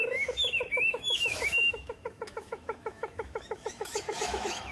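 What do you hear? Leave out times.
Caged Chinese hwamei singing: quick, varied whistled phrases that bend up and down, mixed with runs of rapid low rattling notes.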